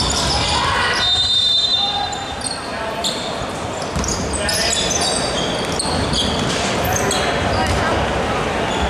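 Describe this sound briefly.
A basketball being dribbled and bounced on a wooden gym floor during play, with players' shouts and chatter echoing around a large sports hall.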